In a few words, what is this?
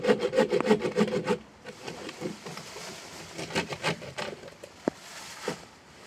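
saw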